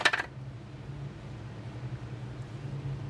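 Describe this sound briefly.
Hands handling a Bluetooth headset's cardboard and plastic packaging, giving irregular small clicks and bursts of rustling over a steady low hum.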